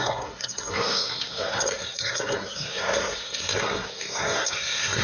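Pedal-driven water bike moving across a lake, making a rhythmic whooshing about twice a second with scattered light clicks.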